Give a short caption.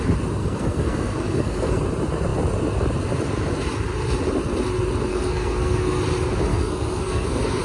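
CLAAS Dominator Mega 204 combine harvester running steadily while harvesting corn: the engine and the corn header and threshing machinery make a loud, even drone.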